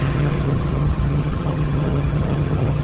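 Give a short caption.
Motor scooter riding through busy city traffic.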